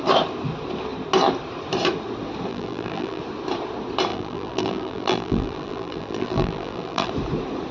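Pakoras frying in hot oil in a karahi, a steady sizzle, with a metal slotted spatula knocking and scraping against the pan in irregular clicks as the pakoras are turned.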